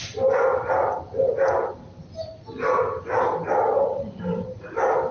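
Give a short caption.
Shelter dog barking in a kennel, in groups of two to four barks with short pauses between the groups.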